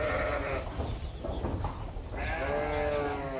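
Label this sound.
sheep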